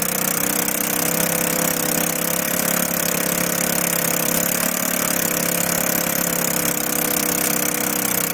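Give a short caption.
Small engine of a scooter tow rig running steadily under load while towing a paraglider aloft, its pitch shifting slightly a few times.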